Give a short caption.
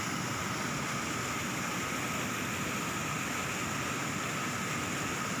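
Muddy floodwater pouring over a concrete weir in a steady, unbroken rushing roar.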